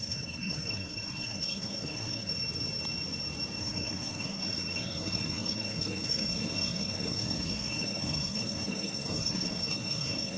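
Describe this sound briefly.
A steady, unbroken high-pitched insect drone at two held pitches, over a low rumbling background.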